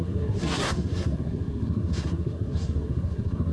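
Motorcycle engine running at a low, steady idle. A short rustle comes about half a second in, with a few fainter scrapes after it.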